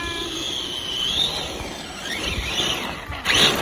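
RC monster truck's motor whining at a high pitch, rising and falling as the throttle changes, with a brief loud rush about three and a half seconds in.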